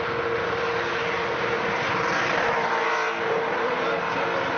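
Commodore doing a burnout: the engine is held at high revs with a steady drone while the spinning rear tyres squeal and scrub on the track.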